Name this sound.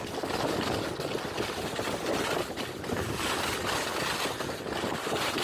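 wind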